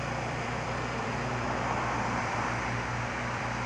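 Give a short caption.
Road traffic at a busy intersection: a steady engine drone under a wash of road noise.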